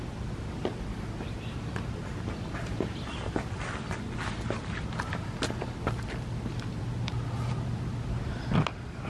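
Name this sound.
handling noise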